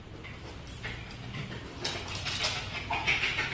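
A small dog's claws clicking and scuffing on a hardwood floor as it moves about, a few light clicks at first and busier and louder in the second half.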